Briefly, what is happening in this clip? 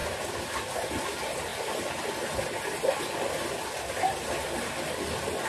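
Steady rushing background noise, like running water.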